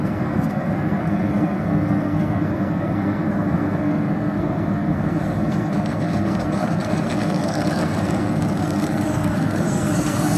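Twin electric ducted fans of an RC Cessna Citation II model jet running steadily with a rushing sound on its landing approach and touchdown. Near the end a higher whine rises in pitch.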